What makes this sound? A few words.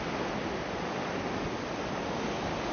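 wind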